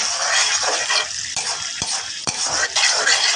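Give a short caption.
A metal spatula stirring and scraping around a karahi of mutton in a thick cream sauce over a gas flame, with quick repeated scrapes and clinks against the pan, over a steady sizzle of frying.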